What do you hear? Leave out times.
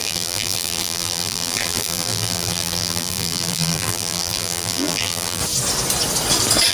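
Food bubbling and sizzling in a pan under a glass lid.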